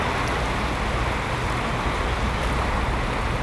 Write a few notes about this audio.
Sound of the waves, Waves and tides, Zoom H2n MS +XY